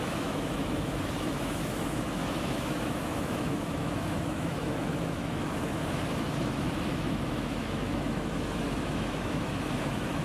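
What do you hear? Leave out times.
Mercedes-Benz Arocs 1833 street sweeper working: its engine and sweeping gear make a loud, steady rushing din with a faint steady whine, as the brushes sweep grit off the asphalt.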